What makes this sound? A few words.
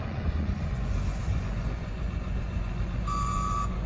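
wheel loader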